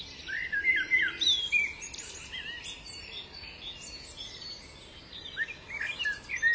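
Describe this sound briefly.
Birdsong ambience: many small birds chirping and trilling in quick, overlapping calls over a faint steady background hiss.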